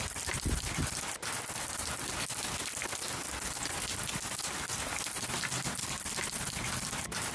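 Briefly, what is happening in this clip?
Steady rainfall, full of many close, sharp drop ticks.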